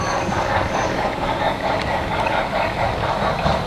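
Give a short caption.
HO-scale model train rolling along the track, heard through a camera riding on the flatcar: a steady whirring rattle with a fast, even flutter.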